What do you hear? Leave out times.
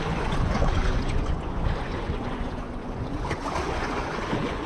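Wind buffeting the microphone over small waves lapping against a rocky shoreline.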